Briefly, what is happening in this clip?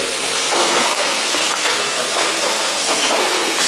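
Water running and spraying steadily onto a wet stainless steel work table, with irregular wet scrapes, slaps and knocks as large squid mantles are scrubbed by gloved hands.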